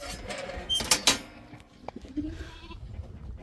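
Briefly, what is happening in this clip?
Sheep bleating faintly.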